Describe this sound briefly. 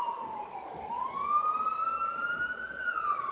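An emergency vehicle's siren in a slow wail.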